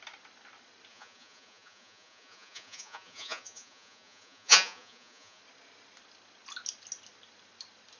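Small splashes and drips of salt water in a plastic bowl as hands squeeze raw mullet roe sacs to press out the remaining blood. One sudden sharp sound about four and a half seconds in is the loudest.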